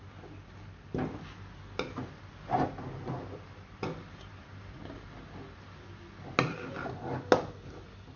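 Spatula stirring and scraping a dry brinjal stir-fry in a metal kadai, with irregular knocks of the spatula against the pan. The loudest two knocks come about six and seven seconds in.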